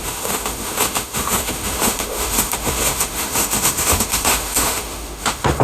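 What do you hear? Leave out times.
Plastic bubble wrap crinkling and crackling in a dense run of small clicks as it is handled and cut with scissors.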